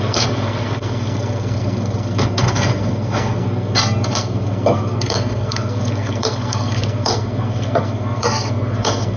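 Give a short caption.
Slotted metal spatula scraping and knocking against a steel wok, scooping cooked cabbage.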